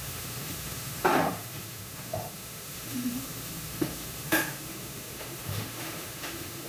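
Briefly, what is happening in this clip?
Chopped ginger, garlic and onion frying in soy sauce in a nonstick pan, a steady sizzle, stirred with a plastic spatula. Two or three sharp knocks.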